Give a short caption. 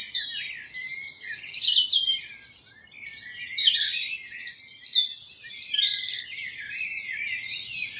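A chorus of many small birds chirping and singing at once.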